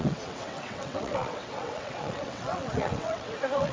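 A small dog giving short high yips mixed with people's voices, with a low thump at the start.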